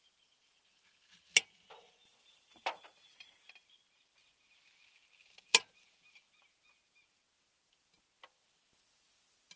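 A small knife slicing dragon fruit on a plate, the blade clicking sharply against the plate a handful of times, with two loud clicks about four seconds apart and softer ones near the end.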